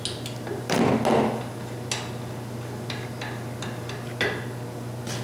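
Metal clicks and clinks of a wrench and the kingpin bolt and nut being handled, with a louder double clatter about half a second in and a few lighter clicks after.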